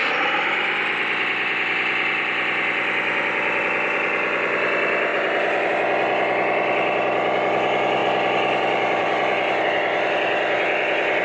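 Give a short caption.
Radio-controlled model Kirovets K-700 running.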